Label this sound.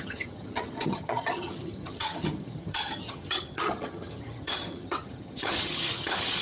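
blade quenching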